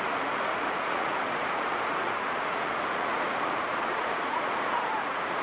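Cusárare Falls, a 30-metre waterfall, pouring into its pool, heard close to its base: a loud, steady rush of falling water.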